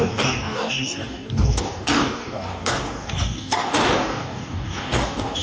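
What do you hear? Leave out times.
A squash rally.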